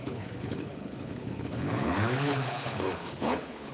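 Trials motorcycle engine blipped once about two seconds in, its pitch rising and falling back, over a steady background hubbub; a sharp click follows shortly after.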